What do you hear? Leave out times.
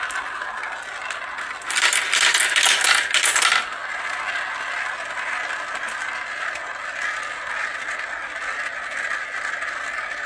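Glass marbles rolling and clattering through a clear plastic marble run.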